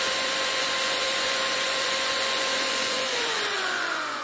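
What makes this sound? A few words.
electric drill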